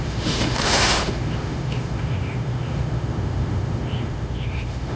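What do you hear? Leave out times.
Mostly near silence with faint bird chirps throughout.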